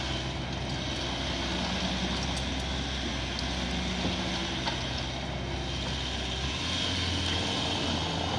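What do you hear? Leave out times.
Bobcat T590 tracked skid steer loader running steadily while it drives and turns with its bucket raised, with a few short knocks along the way.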